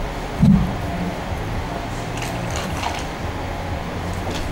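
Mostly quiet room tone. A brief low vocal sound comes under a second in, then faint small sounds as a man sips from a drink.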